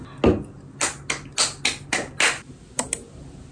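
A run of about ten short, sharp clicks or taps at uneven spacing, most of them bunched in the middle.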